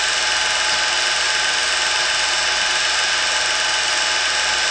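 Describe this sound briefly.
A small motor whirring steadily with a constant hum and several fixed tones that never change in pitch or level.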